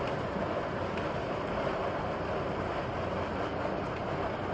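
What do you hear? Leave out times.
Jet of mud and water blowing out of the ground, a loud, steady rushing noise that does not let up.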